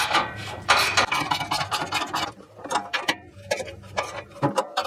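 A 3/8-inch hand ratchet with a hex-bit socket clicking in quick runs as it is worked back and forth, tightening the screws of a stainless steel catalytic converter shield, with brief pauses between strokes.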